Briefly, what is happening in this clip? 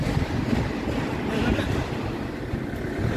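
Low, steady rumble of a motor vehicle engine running.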